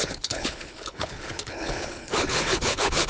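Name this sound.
hand saw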